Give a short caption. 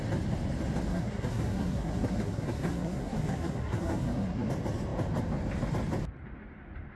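Freight train of open-top wagons passing.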